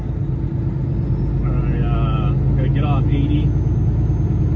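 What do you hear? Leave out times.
Truck engine running steadily while driving, heard from inside the cab, with road noise.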